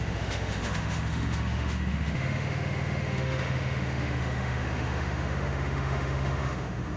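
Antonio Carraro Tigrone compact tractor running with its rotary tiller working unworked soil: a steady engine note that shifts pitch about two and a half seconds in and fades slightly near the end as the tractor moves off.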